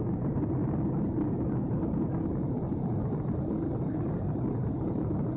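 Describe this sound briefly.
Boeing 747 cabin noise in flight just after takeoff: the steady low rumble of the jet engines and rushing air, heard from inside the cabin at a window seat, loud and unbroken.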